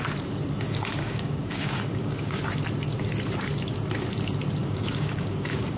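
Raw chicken cubes squelching as a gloved hand mixes them into a yogurt-and-oil marinade in a bowl: scattered wet clicks and squishes over a steady low hum.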